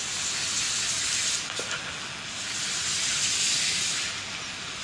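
Chalk scraping along a chalkboard as a long straight line is drawn: a scratchy hiss that swells twice, with a faint tick about one and a half seconds in.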